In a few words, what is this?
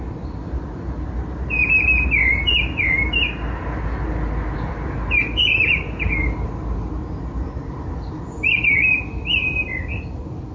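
bird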